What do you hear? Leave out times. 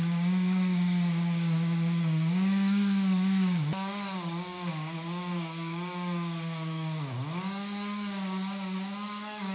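Two-stroke chainsaw cutting into a dead standing tree at high revs, its pitch sagging and recovering as the chain bites into the wood.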